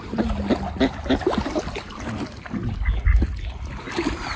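Waterfowl calling in short, separate calls.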